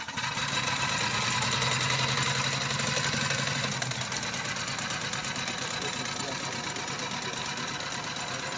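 Home-built miniature Hornsby chain-track steam crawler's engine starting up and running as it moves off on its tracks: a fast, even chuffing clatter with a high hiss of steam. A low hum under it drops away about halfway through.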